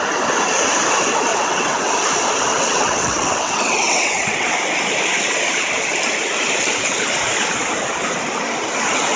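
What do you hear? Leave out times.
Ocean surf washing in over the dark lava rocks of the shore.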